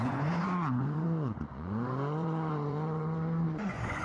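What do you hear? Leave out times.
Ice-racing car engine revving hard and repeatedly, its pitch swinging up and down with each throttle blip and gear change, with bursts of rushing noise from the tyres.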